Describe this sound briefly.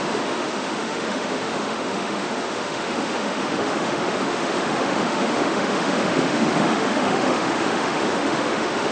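Seawater washing over a rocky shore ledge and pouring off the rocks in small cascades, a steady rush of water.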